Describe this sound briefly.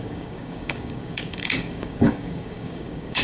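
Scattered light plastic clicks and knocks from a Lego-brick Luger P08 being handled and readied to fire.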